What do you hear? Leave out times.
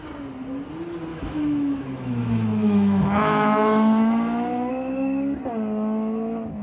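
Rally car engine coming through the junction. The pitch wavers and falls as it slows on approach.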